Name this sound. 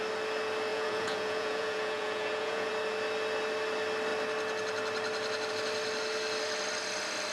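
vacuum cleaner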